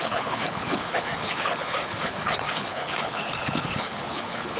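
Two young dogs play-fighting in loose dirt: many short scuffs and scrapes, with brief dog vocal noises.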